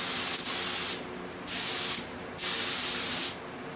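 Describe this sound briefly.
Gravity-feed paint spray gun on compressed air hissing in repeated bursts as the trigger is pulled and released.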